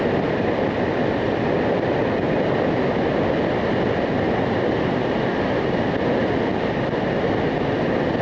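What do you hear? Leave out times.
Motorcycle riding at a steady cruising speed: a constant rush of wind and road noise with the steady hum of the engine underneath.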